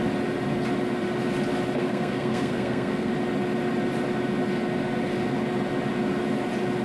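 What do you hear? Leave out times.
Tram heard from inside the car.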